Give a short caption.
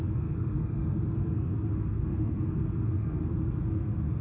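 Boeing 777-300ER cabin noise during the climb after takeoff: the steady low rumble of its GE90 engines and rushing air, with a steady hum, heard inside the cabin over the wing.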